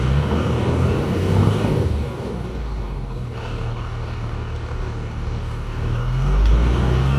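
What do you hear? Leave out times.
Loaded Tata 1618 4x4 tipper truck's diesel engine revving up and dropping back again and again as the truck strains in mud.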